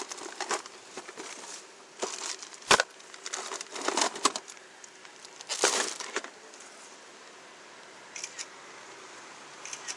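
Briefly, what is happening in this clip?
Plastic bags and belongings being rummaged through close by, crinkling and rustling in irregular bursts with a few sharp knocks and clicks.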